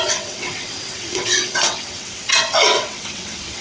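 Metal ladle scraping and knocking against an iron wok, a few irregular strokes, stirring fried onions and chillies.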